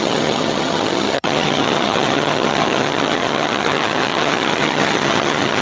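Rough monsoon sea: a steady rush of many waves breaking on the beach. The sound cuts out for an instant about one and a half seconds in.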